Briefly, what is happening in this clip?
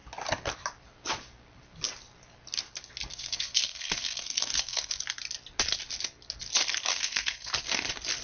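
Trading-card pack wrappers torn open and crinkled, with cardboard boxes and cards handled and knocked on a desk.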